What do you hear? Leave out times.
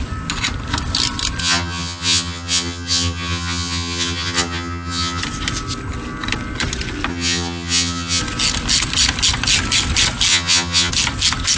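Hand socket ratchet clicking as a bolt is worked at an ATV's front brake caliper.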